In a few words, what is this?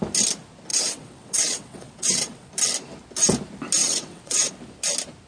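ratchet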